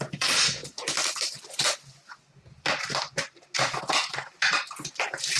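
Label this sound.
plastic wrapper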